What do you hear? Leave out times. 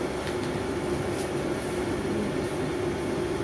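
A steady machine drone, with faint crackles of joss paper sheets being handled.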